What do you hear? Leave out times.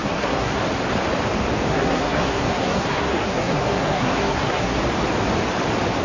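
Swollen river in spate, running high and fast after days of persistent rain: a steady rush of churning white water.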